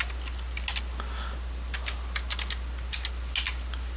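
Computer keyboard typing: about a dozen keystrokes, scattered and in short quick runs, as hex colour codes are entered. A steady low hum sits underneath.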